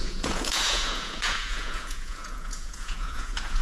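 Caving rope-ascent gear being handled: two sharp clicks about a second in, then softer scattered clicks and rustling as the hand ascender and foot loops go onto the rope.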